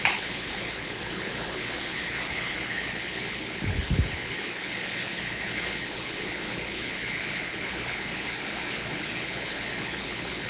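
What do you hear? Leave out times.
Dyson hair dryer with a flat concentrator nozzle blowing steadily: a rush of air with a faint high whine. A few dull low thumps cut through it.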